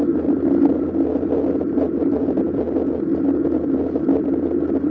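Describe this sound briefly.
Steady wind and road rumble on the microphone of a bicycle-mounted action camera while riding, a dull even noise without any distinct events.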